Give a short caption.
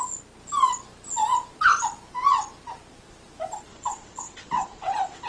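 Black Labrador retriever puppy whimpering and whining in a long string of short, high cries while it chews.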